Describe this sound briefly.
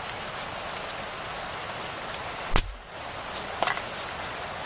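Small fire of dry bamboo and sticks catching.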